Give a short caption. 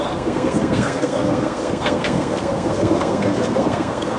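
Sapsan high-speed train running at speed, heard from inside the carriage as a steady running noise.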